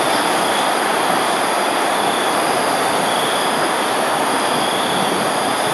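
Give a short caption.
Steady outdoor ambience: an even hiss with faint, high, continuous insect trills that swell and fade.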